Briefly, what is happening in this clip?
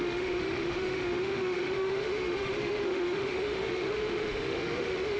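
Syma quadcopter's electric motors and propellers whining, heard close up from the drone's onboard camera. The pitch wavers and dips as the throttle changes.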